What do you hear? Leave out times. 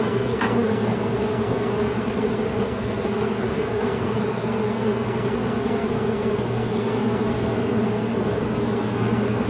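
Steady buzzing hum of a honeybee swarm close up, thousands of bees moving into a wooden nuc box as their new hive.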